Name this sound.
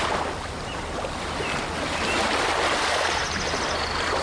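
aquarium filter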